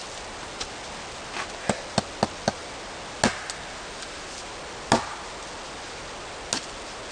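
Small axe chopping into an upright wooden pole: a faint knock, then four lighter strikes in quick succession about two seconds in, two heavy blows a little under two seconds apart, and one lighter strike near the end.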